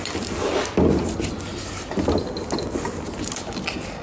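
Parts and tools being handled on a workbench: a single dull thud about a second in, then scattered light clicks and taps.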